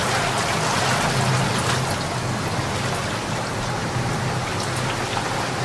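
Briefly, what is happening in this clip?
Steady rain falling on a garden pond and its plants, growing heavier and lighter in slow swells.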